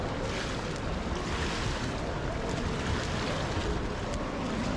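Steady rushing water noise of an indoor swimming pool, with water lapping and draining in the poolside overflow gutter.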